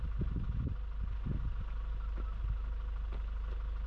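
Toyota Hilux engine idling steadily while the truck stands parked, with a few dull low bumps in the first couple of seconds.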